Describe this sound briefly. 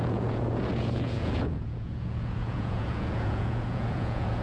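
Small single-engine jump plane's engine and propeller droning steadily, with wind rushing in through the open jump door and buffeting the microphone.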